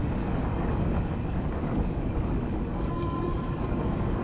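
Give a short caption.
Wind noise and rolling noise on a moving action camera's microphone along a paved path, a steady rumble throughout.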